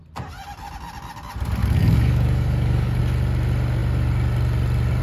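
Power King garden tractor engine started on the key: a click about half a second in, a brief crank on the starter, then the engine catches about one and a half seconds in and runs steadily. It starts this time after failing to start several times, an intermittent fault that the owner puts down to some electrical problem.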